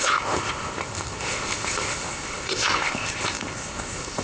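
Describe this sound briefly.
Hot wok sizzling as a heap of snakes goes into it, with scattered sharp clicks and knocks of metal against the pan throughout.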